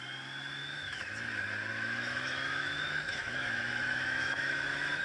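Honda Gold Wing's flat-six engine accelerating through the gears: the engine note rises, then drops with an upshift about a second in, again about halfway through and once more near the end. A steady high whine runs underneath, and the overall sound grows louder as speed builds.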